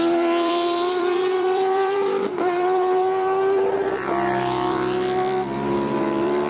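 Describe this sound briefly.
Racing motorcycle engine running at high revs.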